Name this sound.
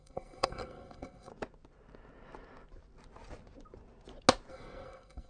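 foil wrapper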